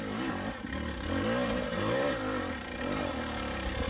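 KTM dirt bike engine revving up and down in repeated throttle bursts while it picks its way up a rocky trail climb.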